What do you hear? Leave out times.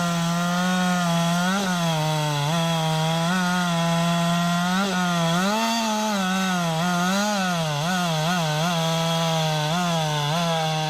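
Husqvarna 562 XP two-stroke chainsaw running at full throttle, its chain cutting through a large log.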